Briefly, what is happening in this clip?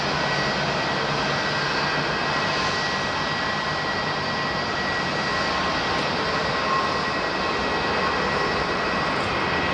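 Airbus A380's four jet engines at takeoff thrust during the takeoff roll, liftoff and climb-out: a loud, steady jet noise with a high whine.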